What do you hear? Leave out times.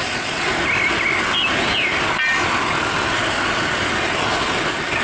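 Gas cutting torch flame hissing steadily as it heats a metal pipe to bend it.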